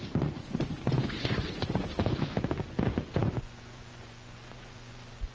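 Horse hooves galloping, a fast irregular clatter that stops about three and a half seconds in, over the steady low hum of an old film soundtrack.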